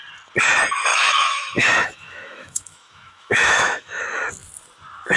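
A man breathing hard in a series of short, loud, uneven bursts while straining through reps of an overhead cable triceps extension.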